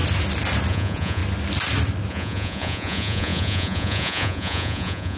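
Plastic packaging pouch being opened and crinkled by hand: a string of short crackling rustles, with two louder ones about two seconds in and just past four seconds.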